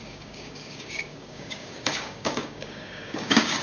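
Plastic model-kit sprues being handled on a cutting mat: light rubbing and clicking of plastic, with a few sharper clacks about two seconds in and a cluster of clacks near the end as a sprue is set down.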